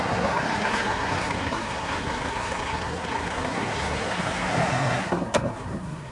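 A van's engine running steadily, with a couple of sharp knocks about five seconds in.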